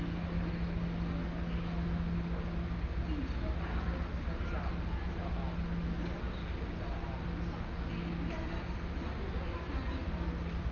Yangmei Station - Station hall
in the Station hall, Sony PCM D50 + Soundman OKM II